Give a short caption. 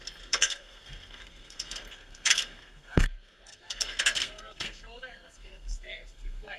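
Aluminium fire-service extension ladder's fly section being worked on its rope halyard: irregular sharp metal clicks and clanks as the sections slide and the rung locks ride over the rungs.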